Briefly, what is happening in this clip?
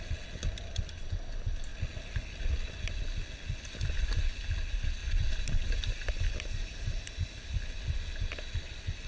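Wind buffeting the microphone in a continuous uneven rumble during a fast mountain bike descent, with scattered clicks and rattles from the bike jolting over a rough dirt trail.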